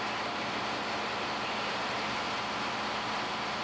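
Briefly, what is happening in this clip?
Steady drone of fire apparatus engines running at a fire scene: an even wash of noise over a constant low hum, with no sudden events.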